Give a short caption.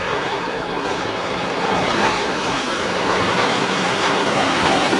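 Runabout-style motorboat running fast through the water: a rushing wash of water and hull spray that grows steadily louder as it approaches.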